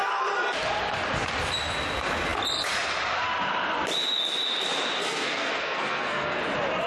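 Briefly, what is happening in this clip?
Indoor hockey play in a large, echoing sports hall: repeated knocks of sticks and ball on the wooden floor, mixed with players' and spectators' voices calling out.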